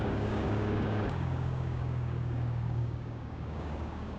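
Boat's outboard motor running under way; about a second in, its pitch drops to a lower, steady note as it is throttled back.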